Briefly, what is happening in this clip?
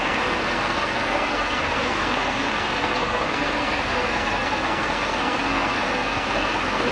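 Busy city street traffic: a steady din of engines and tyres.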